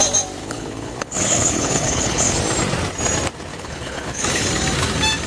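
Busy road traffic: vehicle engines running with a steady low rumble, and a few brief high tones near the end.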